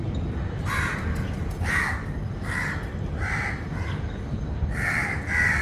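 Crow cawing: four spaced harsh caws, then a quicker run of caws starting near the end.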